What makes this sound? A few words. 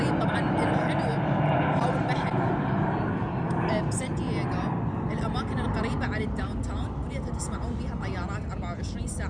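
engine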